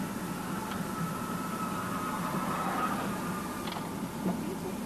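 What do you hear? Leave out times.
Car engine hum and road noise heard inside the cabin while driving.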